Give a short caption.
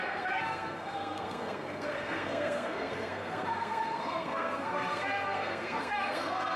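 Indistinct voices of spectators and coaches echoing in a large gymnasium.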